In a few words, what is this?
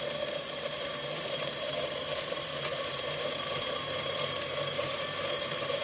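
gear motor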